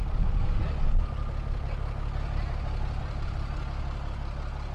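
Diesel engine of a large off-road wrecker idling steadily and low-pitched, with a thump just over half a second in.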